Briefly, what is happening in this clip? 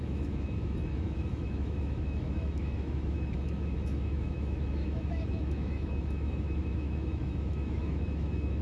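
Steady cabin noise inside an Airbus A321 climbing after takeoff: a deep, even rumble of the engines and rushing air, with faint steady whining tones above it.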